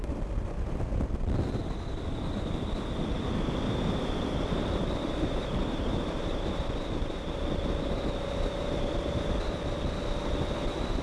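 Wind rushing over the microphone with a motorcycle's engine and road noise while riding at highway speed; a thin, steady high whine joins about one and a half seconds in.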